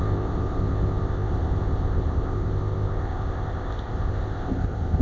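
Steady low rumble of a car's engine and tyres heard from inside the cabin as the car drives slowly, with a faint steady hum that fades out about halfway through.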